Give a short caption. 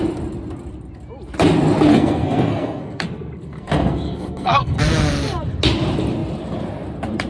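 Skateboard wheels rolling on a skatepark ramp.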